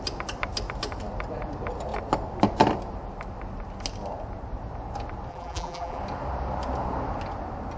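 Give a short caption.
Metal clanks, knocks and rattles of workshop tools and a steel engine support bar being handled over a car's engine bay.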